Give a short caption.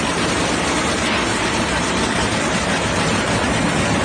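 Coffee cherry color sorting machine running with cherries streaming through it: a steady mechanical noise.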